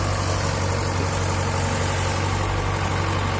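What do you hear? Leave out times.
Diesel engines running steadily: a Hitachi crawler excavator working as it scoops and loads mud, and a Sonalika DI 47 RX tractor idling while its trolley is filled.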